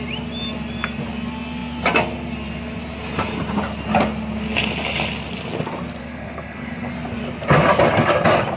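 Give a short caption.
JCB tracked excavator's diesel engine running steadily while its steel bucket digs into a rocky hillside. A few single knocks come early on.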